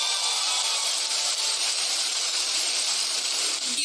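Large audience applauding, a dense steady clapping noise.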